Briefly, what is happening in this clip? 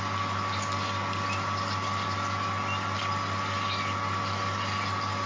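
A steady low hum with a thin steady high tone runs throughout. Over it come faint scattered soft clicks and rustles from a mother Munchkin cat and her newborn kittens stirring in a cardboard box.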